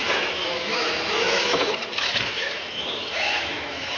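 Radio-controlled monster trucks launching off the line and racing across a concrete floor: a sudden burst of motor whine and tyre noise, with short rising whines as they accelerate.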